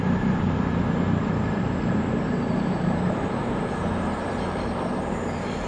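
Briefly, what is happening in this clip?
CrossCountry Voyager diesel multiple unit moving away, its underfloor diesel engines giving a low drone that fades steadily as the train draws off.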